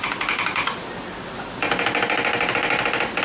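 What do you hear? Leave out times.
Typing on a KBD75V3 mechanical keyboard fitted with Boba U4T tactile switches, lubed and filmed, with case and plate foam.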